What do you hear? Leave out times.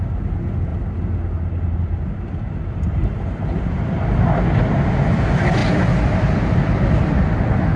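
Road noise of a van driving on a highway, heard from inside the cab.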